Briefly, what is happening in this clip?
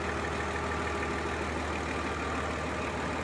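Caterpillar 3512 V12 marine diesel engine running steadily, heard up close in the engine room.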